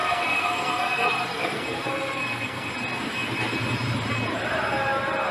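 Busy indoor market ambience: a steady wash of background noise with indistinct voices of shoppers.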